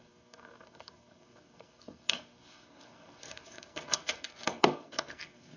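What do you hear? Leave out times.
Small metal leatherworking tools and snap parts clinking against each other and a plastic compartment box as a hand picks through them: one click.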